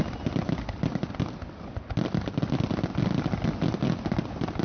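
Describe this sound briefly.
Fireworks going off in a rapid, continuous barrage of cracks and bangs as many shots fire in quick succession.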